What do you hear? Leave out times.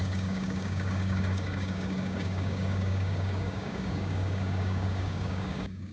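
Kubota rice combine harvester running steadily as it cuts through the rice, a continuous low engine and machinery hum.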